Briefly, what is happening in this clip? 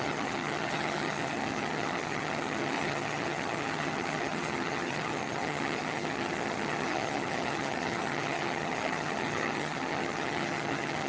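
Whitewater of a creek rapid rushing over rocks, a steady rush of water.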